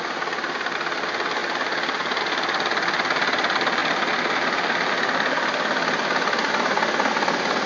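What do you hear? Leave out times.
UH-60 Black Hawk helicopter running.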